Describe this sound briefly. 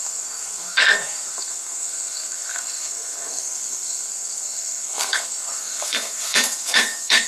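Blacksmith's hand hammer striking hot steel on an anvil, tapering the forge-welded eye of a froe.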